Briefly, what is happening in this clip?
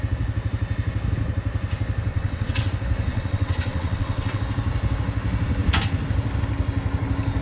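Skid steer engine running steadily under load while its brush-cutting attachment mows through brush, with frequent sharp cracks and snaps of sticks and stems being cut and crushed.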